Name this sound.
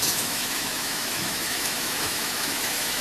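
water tap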